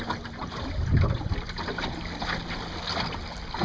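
Water splashing and lapping irregularly against a small sailboat's hull, with wind noise on the microphone.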